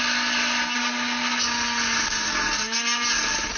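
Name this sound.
robot saw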